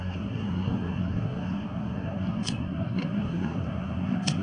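Several cats eating from plastic containers, with chewing and a few sharp clicks over a steady low rumble.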